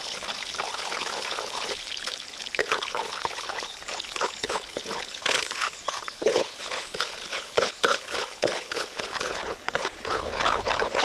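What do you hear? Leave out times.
Hot oil sizzling in a wok while a wooden spatula stirs and scrapes the frying spices and masala, with many short scrapes and taps against the pan.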